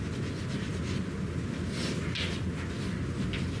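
Chalk writing on a blackboard: a few short scratches and taps of chalk strokes, most of them about two seconds in, over a steady low room hum.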